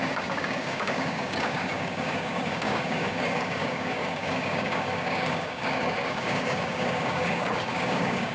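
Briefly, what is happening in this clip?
Ford Model T's four-cylinder engine running as the car rolls over the loose wooden deck planks of a suspension bridge. The boards rattle and knock irregularly under the tyres.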